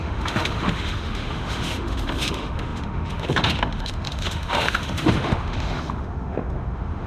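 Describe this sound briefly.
A hooked largemouth bass being landed from a kayak.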